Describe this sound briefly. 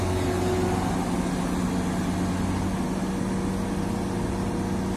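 Liebherr R 944 crawler excavator's diesel engine running steadily while the machine works.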